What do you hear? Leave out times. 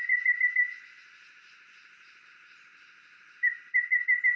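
Golden babbler singing.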